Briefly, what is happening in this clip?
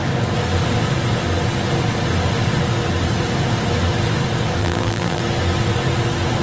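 CNC milling machine cutting aluminium with a ball end mill under a hissing mist-coolant air blast.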